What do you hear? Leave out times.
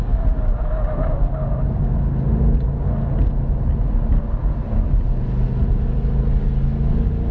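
2015 Mustang GT's 5.0 V8 under hard track driving, heard from inside the cabin: the revs climb and fall again and again through acceleration, shifts and lifts for corners, over steady road and wind noise.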